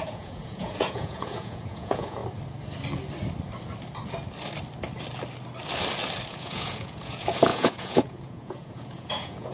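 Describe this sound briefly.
Unboxing handling: a bubble-wrap plastic bag crinkling and cardboard box flaps and small parts being moved and set on a wooden table.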